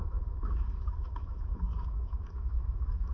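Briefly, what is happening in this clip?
Wind rumbling on the microphone over water lapping against a small outrigger canoe.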